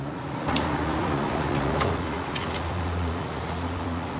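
Steady low rumble of a motor vehicle that swells about a second in and slowly eases off, with a few light metallic clicks from the scooter's drain bolt being threaded back in by hand.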